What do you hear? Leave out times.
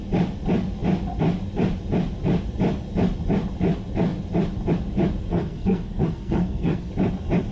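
GWR Grange-class two-cylinder 4-6-0 steam locomotive working under steam, heard from the footplate.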